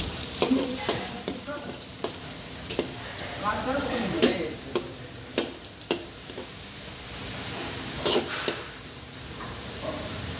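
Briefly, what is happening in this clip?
Chopped garlic and sliced onions sizzling in hot oil in an aluminium wok: a steady frying hiss, with sharp clacks and knocks now and then as a plastic chopping board and a metal ladle strike the wok while the food is scraped in and stirred.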